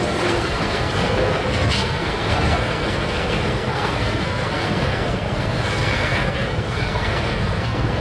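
Freight train's covered hopper cars rolling past: a steady rumble and clatter of steel wheels on the rails, with a sharp clank about two seconds in and brief faint wheel squeals.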